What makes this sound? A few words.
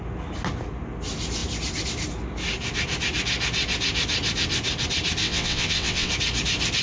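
wax strip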